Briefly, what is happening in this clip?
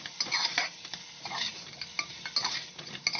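Slotted metal spoon stirring and scraping mutton chops around a pressure cooker pot in a series of scrapes, over the sizzle of the meat frying in oil.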